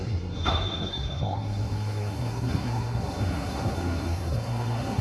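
A gym timer's long start beep about half a second in, then a rowing machine's fan flywheel whirring as the rower pulls strokes, the rush swelling with each stroke.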